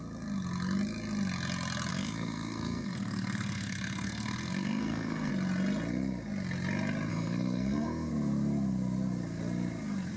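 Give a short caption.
Suzuki Samurai off-road trial truck's engine running under load, revving up and down over and over as it crawls through the course.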